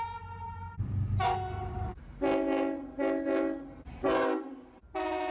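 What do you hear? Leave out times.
Electric multiple-unit passenger trains sounding their horns.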